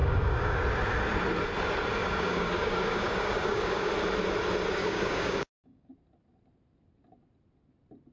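Rocket motor firing at liftoff, heard from a camera mounted on the rocket: a loud, steady roar that cuts off suddenly about five and a half seconds in. A few faint ticks and rattles follow.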